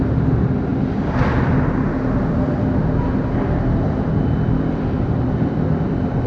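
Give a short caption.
Steady rumble of an indoor ice hockey rink during play, with a low machinery hum underneath.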